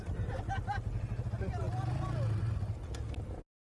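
Quad bike (ATV) engine running close by, a steady low rumble, with people's voices over it. The sound cuts off abruptly shortly before the end.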